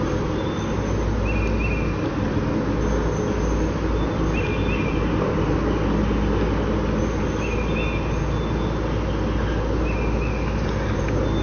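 Steady outdoor background noise in woodland, with a faint, short high chirp repeating every couple of seconds.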